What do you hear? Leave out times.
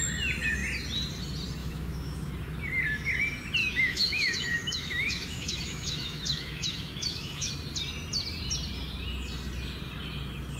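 Small birds chirping and twittering continuously in many short, quick calls and rapid trills.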